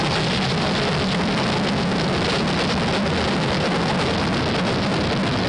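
Hand-held firework fountains hissing and crackling as they spray sparks, a continuous dense roar loud enough to overload the recording.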